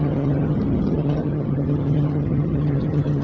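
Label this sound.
car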